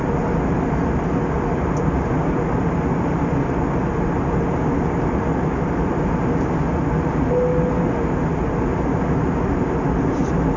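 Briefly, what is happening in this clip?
Steady cabin noise of a passenger airliner in flight: an even rush of air and engine drone, heaviest in the low range, with a faint steady hum.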